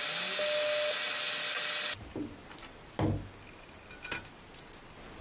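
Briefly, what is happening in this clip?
Beaten egg and crab sticks sizzling in oil in a frying pan with a steady hiss.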